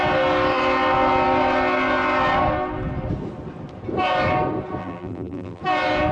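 Ship-and-bridge salute horn sounding one long blast of about two and a half seconds, then two short blasts. This is the signal exchanged between a lake freighter entering the canal and the Aerial Lift Bridge.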